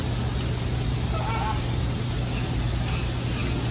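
A steady low hum with one faint, short bird call, a honk, about one and a half seconds in.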